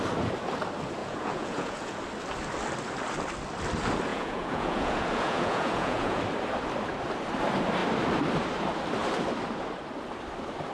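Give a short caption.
Sea waves washing in steadily, swelling and easing, with wind buffeting the microphone.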